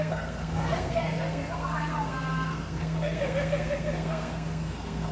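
A prison van's engine idling with a steady low hum, with several people's voices talking and calling over it.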